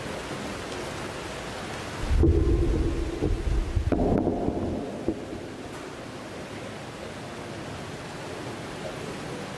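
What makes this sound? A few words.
microphone noise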